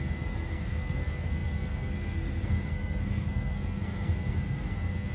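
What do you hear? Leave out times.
Steady low rumble of idling engines, the pickup on the ramp and boats on the water.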